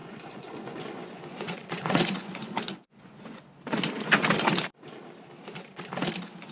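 Mountain bike tyres rolling over dry fallen leaves and dirt, crackling and crunching in three louder passes, two of which cut off abruptly.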